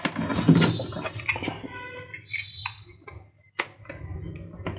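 Handling noise from a laptop power adapter being reassembled by hand: its plastic case halves and cable are picked up and fitted together, giving a sharp click at the very start, then scattered small plastic clicks and rustling.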